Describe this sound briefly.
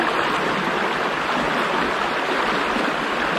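Shallow creek water running and rippling steadily over rocks, an even rushing wash.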